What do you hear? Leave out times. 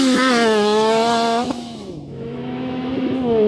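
Yamaha YXZ1000R side-by-side's three-cylinder engine revving hard and easing off over and over as it is driven across loose dirt, the pitch climbing and falling with each throttle run.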